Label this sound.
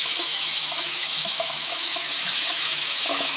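running water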